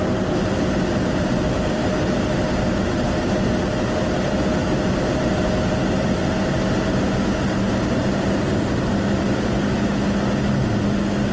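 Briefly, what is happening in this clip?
Steady road and engine noise heard inside a moving car at highway speed: tyre rumble on the pavement with a constant low engine drone.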